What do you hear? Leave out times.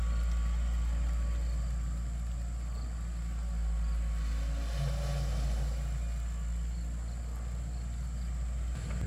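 Engine running steadily at an even speed: a deep, constant hum with no revving.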